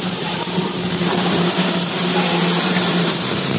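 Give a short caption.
Arc welding on steel grating: the steady crackling sizzle of the welding arc runs on without a break, over a steady low hum.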